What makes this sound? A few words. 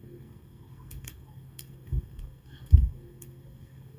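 doll handling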